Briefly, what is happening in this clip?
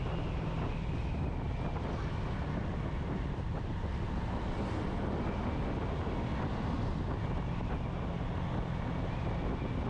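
Wind buffeting the microphone while riding a 2005 Honda Future Neo underbone motorcycle at steady road speed.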